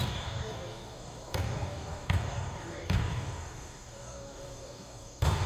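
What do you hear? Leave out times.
A volleyball being played in a rally: about ten sharp smacks at irregular intervals as the ball is hit and strikes the hardwood floor, each echoing in a large hall.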